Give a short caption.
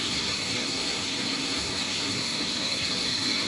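Boxford BUD lathe running steadily with a constant motor and gear hum and whine as a drill in the tailstock chuck bores a hole through the centre of a spinning brass workpiece.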